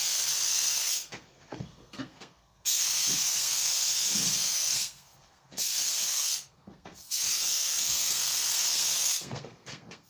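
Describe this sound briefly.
Compressed-air gravity-feed spray gun with a 1.8 mm nozzle spraying paint: a steady hiss that starts and stops in about nine bursts as the trigger is pulled and released.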